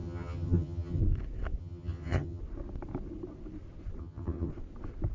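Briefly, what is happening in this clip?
Handling noise from an air rifle and its scope-mounted camera being swung and repositioned: scattered soft knocks, rustles and small crunching clicks, with no shot fired.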